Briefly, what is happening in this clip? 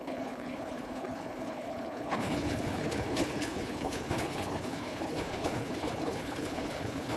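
SL-370 log debarker running with a steady mechanical hum.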